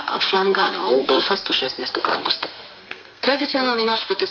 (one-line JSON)
{"title": "Radio under sanctions Belgrade, Serbia", "date": "1999-06-25 20:00:00", "description": "archive recording, from a trip to Belgrade in 1999", "latitude": "44.80", "longitude": "20.49", "altitude": "140", "timezone": "Europe/Belgrade"}